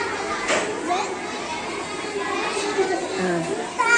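A group of young children chattering and calling out all at once: a steady hubbub of overlapping voices with no single speaker standing out.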